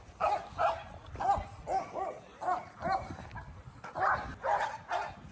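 A dog yipping repeatedly in short, high calls, about two a second, with a short pause about three and a half seconds in.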